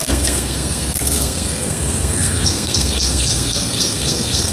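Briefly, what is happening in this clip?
Garden ambience.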